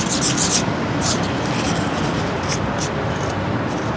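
Bare hands digging and scraping through dry sand: short, scratchy rustles, a quick cluster in the first second and then a few scattered ones.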